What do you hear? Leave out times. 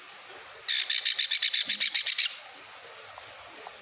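Baby sun conure chick giving food-begging calls.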